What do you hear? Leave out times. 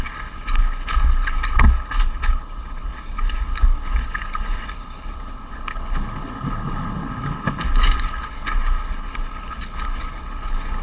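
Mountain bike ridden fast downhill: tyres rolling and skidding over dirt and gravel with wind rumbling on the microphone, and the bike rattling over bumps.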